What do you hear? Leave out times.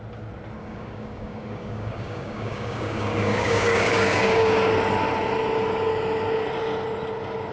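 Two road vehicles passing one after the other on an asphalt highway.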